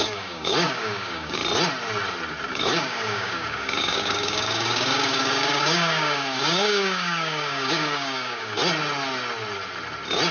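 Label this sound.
moped engine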